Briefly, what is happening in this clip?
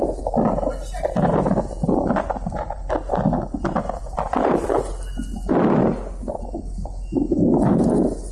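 People's voices talking and calling out in bursts, with a steady faint low hum underneath.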